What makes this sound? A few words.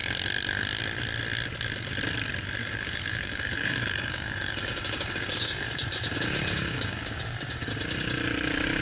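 dirt bike engine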